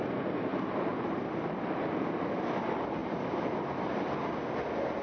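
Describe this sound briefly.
Electric train running into an underground station platform out of the tunnel: a steady loud rumble echoing off the walls.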